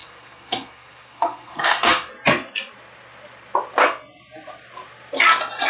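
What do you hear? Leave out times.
Foil-wrapped Panini Prizm trading card packs being handled and set down in stacks on a table: a run of sharp knocks and crinkles.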